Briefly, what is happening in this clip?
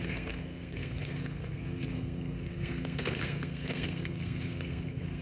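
Footsteps crunching through dry leaf litter and brush, with crackles and a few sharp twig snaps.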